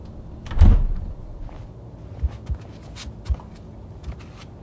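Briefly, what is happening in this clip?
A refrigerator door thuds shut.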